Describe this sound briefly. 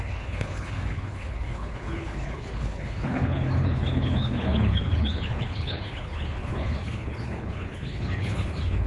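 Outdoor ambience: birds chirping over a low steady rumble.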